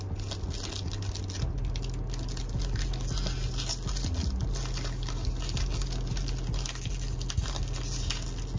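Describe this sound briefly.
Trading-card pack packaging crinkling and rustling continuously in the hands as it is picked at and worked open.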